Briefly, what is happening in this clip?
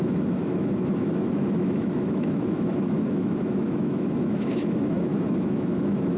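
Airbus A340-600 cabin noise: the steady low rumble of airflow and its four Rolls-Royce Trent 500 engines, even in level throughout.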